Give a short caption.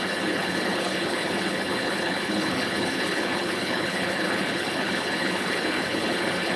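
Electrolux Time Manager front-loading washing machine running, a steady hum with a faint high tone and no change in pitch or level.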